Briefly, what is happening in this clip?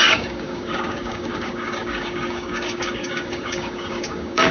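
Wooden spoon stirring thick white gravy in a skillet.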